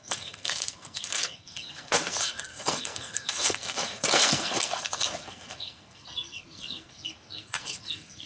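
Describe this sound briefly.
Layers of a felled banana trunk's fibrous leaf sheaths being peeled off by hand.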